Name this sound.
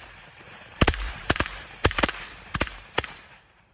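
firework fountain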